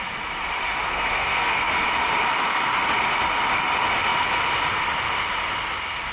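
Ocean surf breaking and washing up the beach: a hiss of waves and foam that swells over a few seconds and then fades.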